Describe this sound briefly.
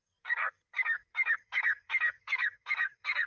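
Grey francolin calling: two separate notes.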